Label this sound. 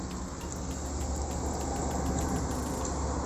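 engine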